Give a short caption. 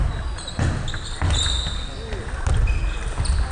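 Irregular low thumps of footsteps on a wooden sports-hall floor, with a few short, high shoe squeaks.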